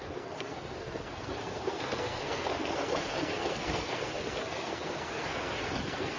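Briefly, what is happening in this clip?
Ocean surf surging and foaming around granite rocks, a steady rushing wash of water.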